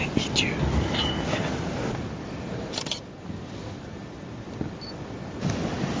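Hushed whispering voices, with a brief sharp click about two and a half seconds in.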